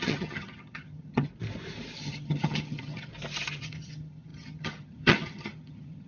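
Packaging being handled in a cardboard box: rustling and rubbing with several sharp knocks and clicks, the loudest about one and a half seconds in and again past five seconds.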